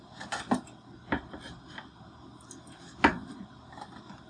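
A few sharp knocks and light clatter of props being handled as a rod puppet is set into its wooden stand. The loudest knock comes about three seconds in.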